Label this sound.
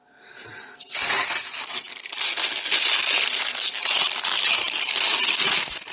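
plastic bag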